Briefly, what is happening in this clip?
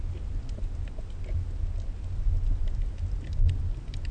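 Underwater sound through a submerged camera: a steady low rumble of moving water with faint scattered clicks and crackles.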